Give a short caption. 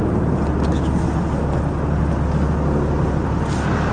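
An engine running steadily, a low even hum that holds its pitch.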